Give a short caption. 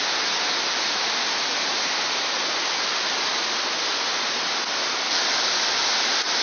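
A tall waterfall in full flow, plunging into a rock pool: a steady, loud rush of falling water.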